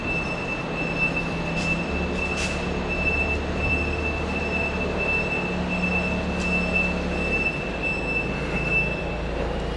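Machinery running steadily: a low hum with a constant high-pitched whine over it. The whine stops shortly before the end.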